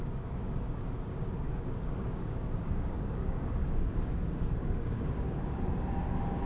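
Steady road and engine noise inside a moving car's cabin on the highway, a low, even rumble with no distinct events.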